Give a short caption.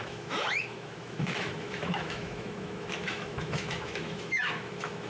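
Husky puppy giving short high-pitched yelps that fall in pitch.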